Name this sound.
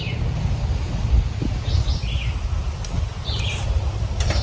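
bird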